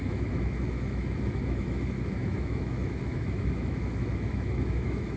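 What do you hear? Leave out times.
Hotpoint SUTCD97B6PM tumble dryer running a shirts cycle: a steady low rumble of the motor and fan as the drum tumbles the load.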